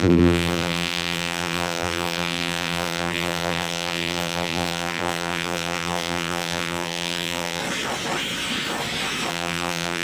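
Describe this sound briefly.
Handheld butane torch lit with a click and run steadily, a continuous hiss, as it is passed over wet acrylic pour paint to bring up cells.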